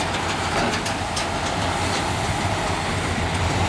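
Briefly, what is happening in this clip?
Heavy diesel engines running steadily under load: a crawler bulldozer pushing soil, with dump truck engines running alongside.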